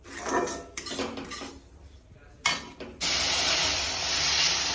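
Steel ladle scraping and stirring dry-roasted semolina in a kadhai. About three seconds in, a sudden, loud, steady sizzling hiss starts as cold milk hits the hot roasted semolina for halwa.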